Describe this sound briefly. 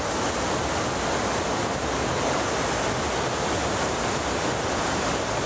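Monsoon-swollen Ganga water rushing out through an open barrage gate: a loud, steady rush of churning water.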